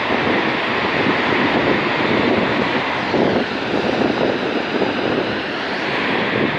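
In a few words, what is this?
ocean surf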